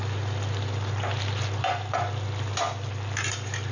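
Slotted spatula stirring thick vegetable curry in a steel pan, knocking and scraping against the pan four or five times from about two seconds in, over a steady low hum.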